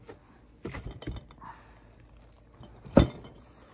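A cast-iron Mini 850 A-series cylinder head is turned over by hand on the bench. A few light knocks and clinks come first, then one loud thunk about three seconds in as it is set down on its deck face.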